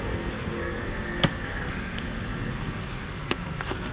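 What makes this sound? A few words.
airbox housing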